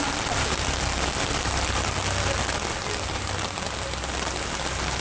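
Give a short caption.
Heavy rain pouring down onto a street, cars and foliage, a dense steady hiss.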